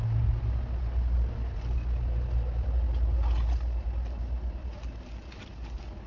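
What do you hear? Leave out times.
Old roofing scraps and debris rustling and scraping as they are gathered and pushed into a black plastic trash bag.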